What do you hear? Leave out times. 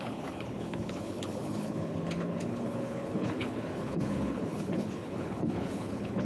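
Car driving over snowy, slushy streets heard from inside the cabin: steady engine and tyre noise.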